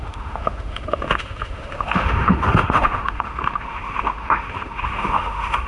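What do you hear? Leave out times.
Water sloshing and splashing around a kayak, with many sharp knocks and clicks against the hull.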